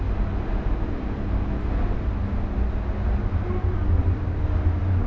mori tower, skydeck, roppongi, tokyo - below skydeck
machinery and elevator
Tokyo, Japan, 16 November 2013, 19:55